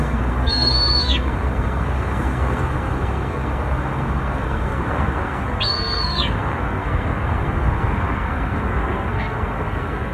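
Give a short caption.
Sheepdog handler's whistle commands to a Border Collie.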